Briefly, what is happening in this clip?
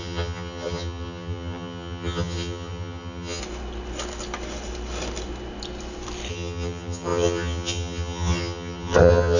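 Scattered soft clicks and scrapes from picking at freezer frost and a spoon touching a plastic bowl, over a faint steady hum.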